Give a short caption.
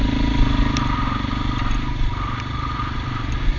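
Motorcycle engine running at low road speed on a gravel track, its note shifting up and down a few times as the throttle opens and eases, with a few light knocks from the road.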